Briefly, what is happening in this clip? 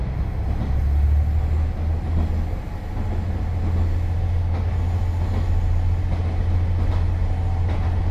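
KiHa 48 500-series diesel railcar under way, heard on board: a steady low diesel drone under the rumble of the running gear.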